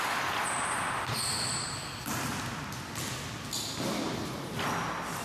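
Basketball game on a hardwood gym floor: the ball bouncing, sneakers squeaking and players running, with a hall echo. A few short high squeaks come about a second or two in.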